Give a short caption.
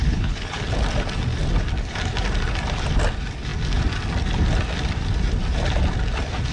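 Road bike on Bontrager R2 tyres rolling along a dirt road: steady tyre noise with many small ticks and rattles from the loose surface, under heavy wind buffeting on the microphone.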